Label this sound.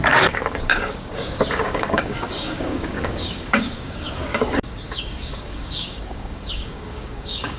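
bird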